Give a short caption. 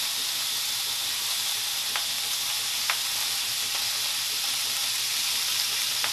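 Bacon sizzling in a hot nonstick frying pan.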